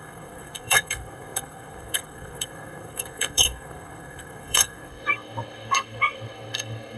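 Metal fork clinking and tapping against a ceramic plate as scrambled eggs are scraped off it: a string of irregular sharp clicks, the loudest three about 0.7, 3.5 and 4.5 seconds in.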